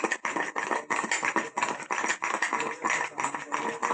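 Metal spoon beating a thick coffee paste in a ceramic mug, knocking and scraping against the mug in rapid, irregular strokes, about five a second.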